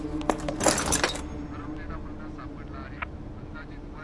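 A short jangling clatter about a second in, followed by faint voices in the background.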